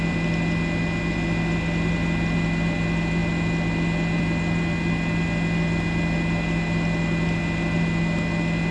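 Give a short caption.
Steady electrical hum with a strong low tone and a fainter high whine, unchanging throughout.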